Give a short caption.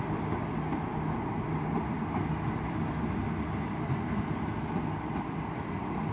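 Chinese 25G passenger coaches rolling slowly past as the train arrives at the station: a steady rumble of wheels on rail, with high-pitched wheel squeals coming and going.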